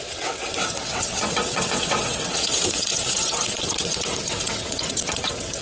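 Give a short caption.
Pancake batter and bacon sizzling in cast-iron skillets on a Coleman camp stove.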